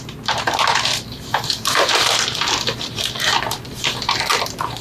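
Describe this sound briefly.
A plastic bag crinkling and rustling in irregular bursts as it is handled and opened to get at the gift inside.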